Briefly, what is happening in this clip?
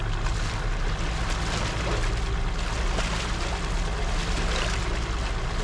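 Boat engine idling steadily, with water slapping and washing against the hull and wind on the microphone.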